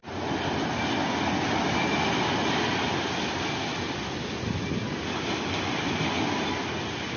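Surf washing onto a sandy beach, with wind blowing on the microphone: a steady rushing noise that drops out for a moment just after the start.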